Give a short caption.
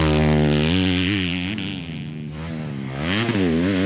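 Off-road dirt bike engines revving hard, the pitch climbing and dropping again and again as the throttle is worked.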